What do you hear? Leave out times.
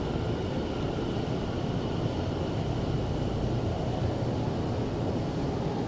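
Subway train pulling into the platform and braking to a stop, with steady running rumble.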